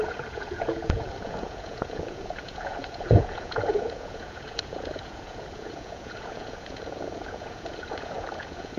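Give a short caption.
Water heard from under the surface: a steady muffled rush with gurgling. A couple of dull knocks come through.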